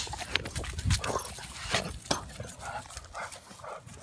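A Rottweiler puppy and a pit bull play-wrestling: irregular scuffling and short dog noises, with a low thump about a second in.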